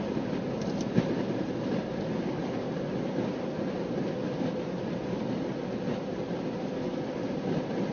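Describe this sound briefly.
Steady road noise of a car cruising at constant speed, heard from inside the cabin: tyre and engine drone with a faint steady hum.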